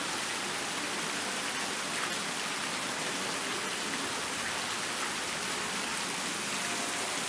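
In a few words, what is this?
water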